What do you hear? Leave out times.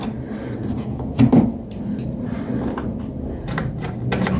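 Metal hand tools clinking and knocking as a tube box spanner and socket are fitted onto and turned on a bolt under a car bonnet.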